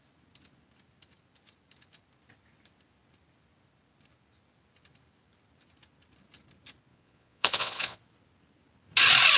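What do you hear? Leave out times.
Light ticks and clicks of a screwdriver turning screws in a Caliburn foam-dart blaster.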